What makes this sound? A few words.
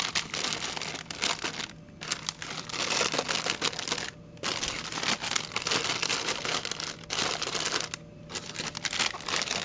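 chip bags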